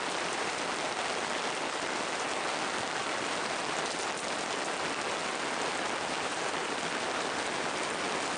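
Heavy summer-storm rain pouring down steadily, a dense even hiss of countless drops striking the ground, plants and fencing.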